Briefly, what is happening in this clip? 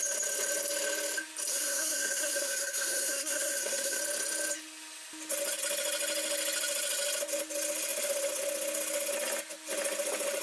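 Hand file rasping in quick, continuous strokes along the edge of a steel katana blade held in a vise, shaping the blade by hand. The strokes stop briefly a few times.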